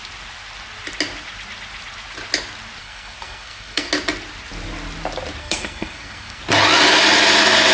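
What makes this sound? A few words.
food chopper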